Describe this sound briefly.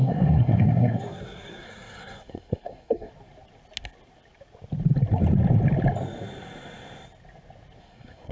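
Diver breathing through a scuba regulator underwater.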